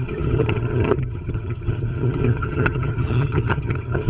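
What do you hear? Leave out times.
Mountain bike ridden over a dry, leaf-strewn dirt trail, heard from a bike-mounted action camera: steady rumble of wind and tyres on the microphone with frequent rattles and knocks as the bike goes over bumps.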